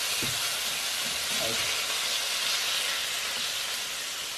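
Raw chicken pieces sizzling in hot oil in a steel wok, a loud, steady hiss that eases off slightly as it goes.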